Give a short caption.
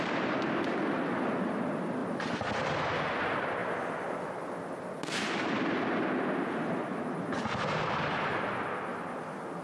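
Aerial firework shells bursting in a display.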